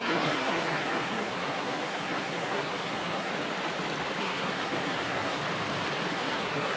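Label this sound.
creek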